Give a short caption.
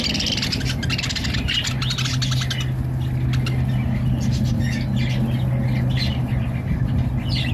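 A flock of budgerigars (parakeets) chattering and chirping continuously close to the microphone, with squawks mixed into the chatter.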